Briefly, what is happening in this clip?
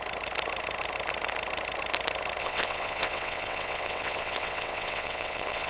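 A steady mechanical drone of several even tones, with frequent scattered clicks and crackles over it.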